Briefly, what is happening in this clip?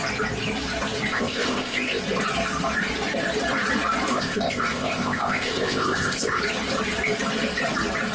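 Aquarium water circulating: a steady splashing, trickling stream of water with a constant low hum underneath.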